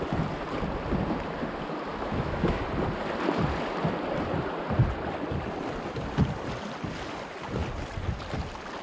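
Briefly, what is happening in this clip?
Kayak running down a shallow river riffle: water rushing and splashing against the hull, with wind buffeting the microphone in frequent low thumps.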